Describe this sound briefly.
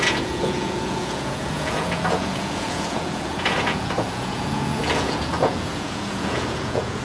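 Metal egg-bread molds clinking and knocking as they are handled and set onto the shelves of a round baking oven.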